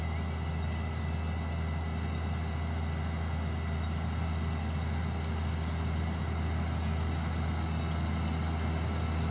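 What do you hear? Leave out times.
Fendt Vario 820 tractor's diesel engine running steadily under load as it pulls a maize drill, over a busy clatter of small ticks and knocks.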